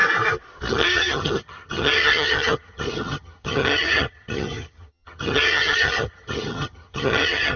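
Horse neighing in a quick series of short whinnies, about nine calls with brief gaps between them.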